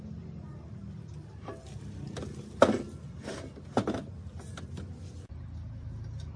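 Metal knocks during workshop work: a few light clicks, then two sharp knocks about a second apart, each with a brief ring, over a steady low hum.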